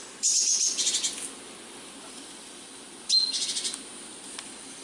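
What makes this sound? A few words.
birds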